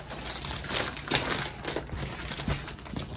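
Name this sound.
plastic bag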